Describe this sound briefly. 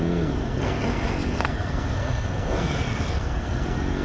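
Motorcycle engines idling steadily.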